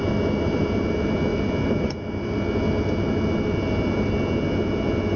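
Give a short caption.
The An-124 Ruslan's four D-18T turbofan engines running at taxi power, heard from inside the cockpit as a steady roar with a high whine on top.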